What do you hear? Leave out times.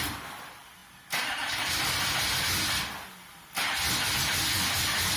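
A GM 6.5-litre turbo-diesel V8 being cranked by its starter for its first start.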